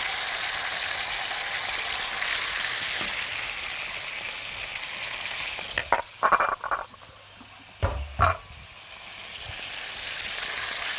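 Chicken breast strips sizzling in hot oil in a non-stick pan as more are added and pushed around with a spatula; the sizzle is the sign the oil is hot enough for the chicken to sear rather than release its water. The sizzle dies down about halfway through, a few sharp knocks come around six and eight seconds in, then the sizzle builds again.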